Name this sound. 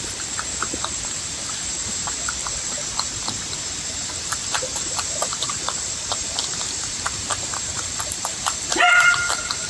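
dog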